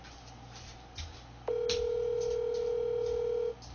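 Telephone ringback tone through a phone's speaker as an outgoing call rings: one steady tone of about two seconds, starting a little past halfway, over faint clicks.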